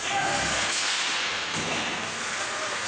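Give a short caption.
Sounds of ice hockey play in an echoing rink: skates scraping the ice, with sharp cracks of sticks on the puck and a few short shouts from players.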